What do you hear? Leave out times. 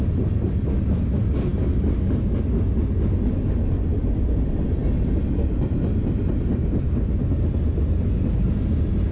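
Freight train of boxcars rolling past close by: a steady, loud rumble of steel wheels on the rails, with the clickety-clack of wheels over the track.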